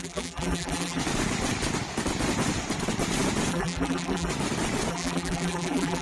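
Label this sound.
fireworks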